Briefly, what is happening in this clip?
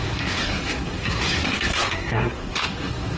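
Close-miked eating sounds: chewing and lip smacking of crunchy-shell tacos and soft burritos.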